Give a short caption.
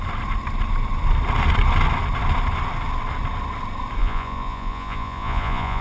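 Yamaha XT660Z Ténéré's single-cylinder engine running steadily while the bike is ridden on a gravel track, with occasional short knocks.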